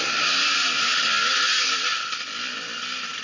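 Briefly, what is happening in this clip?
Off-road dirt bike engine revving up and down in uneven bursts as the bike climbs a rocky trail.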